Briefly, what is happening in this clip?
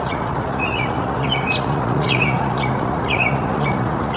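Small wild birds chirping over and over.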